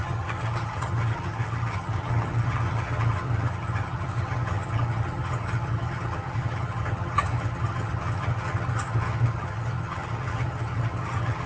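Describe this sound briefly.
Steady low hum with an even background hiss, unchanging throughout, with a few faint ticks.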